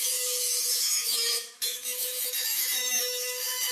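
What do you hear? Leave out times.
Black+Decker RT18KA rotary tool's cutoff wheel grinding into a tin can: a loud, harsh screech over a steady motor whine.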